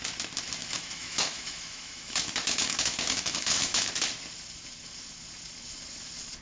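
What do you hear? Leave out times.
Ground fountain firework spraying sparks with dense, rapid crackling pops. A loud spell of crackling opens, a quieter stretch of hiss and scattered crackle follows.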